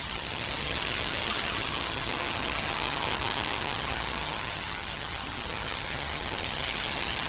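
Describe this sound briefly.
Steady hiss of a rainy city street: rain and traffic on wet roads blending into one even wash of noise with a low rumble, no single sound standing out.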